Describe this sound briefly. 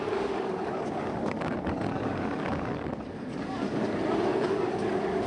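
Kumba steel roller coaster train running fast along its track: a steady loud roar of wheels on rail and wind on the microphone, with riders yelling now and then.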